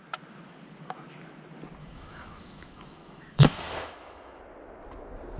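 A single muzzleloader rifle shot about three and a half seconds in: one sharp, loud crack with a short echo trailing off.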